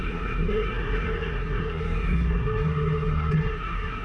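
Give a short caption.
Skid steer engine running steadily under hydraulic load while it works a log-splitter attachment.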